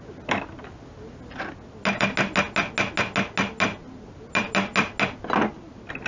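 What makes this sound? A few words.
hammer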